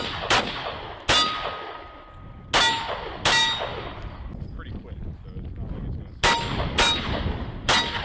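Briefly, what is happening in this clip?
Handgun shots fired in quick strings at steel silhouette targets, each hit answered by the steel's bright ringing ding. About two dozen shots come in groups of two to five, with short pauses between the strings.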